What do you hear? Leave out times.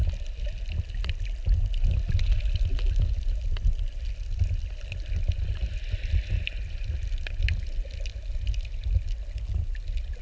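Underwater sound of surging seawater: a constant muffled low rush and rumble.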